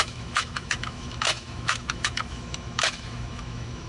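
Multi-pump air rifle being pumped to charge it, the pump lever giving a string of sharp clacks through the first three seconds.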